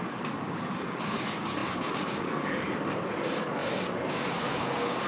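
Nitrous Express purge on an Infiniti G37S venting nitrous oxide: several short, loud hissing blasts starting about a second in, ending in a longer blast. Purging clears gas from the feed line so liquid nitrous sits ready at the solenoid.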